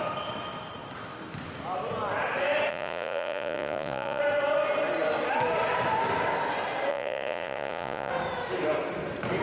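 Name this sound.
basketball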